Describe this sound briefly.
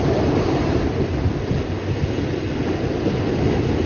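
Ocean surf breaking and washing up a beach of rounded cobbles: a steady rushing wash that swells and eases.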